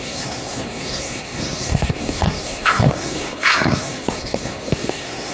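A duster rubbing chalk off a blackboard in repeated wiping strokes, with several sharp knocks against the board.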